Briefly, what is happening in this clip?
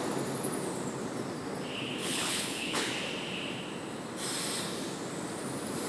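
Steady mechanical running noise of a toilet paper production line with its roll conveyors.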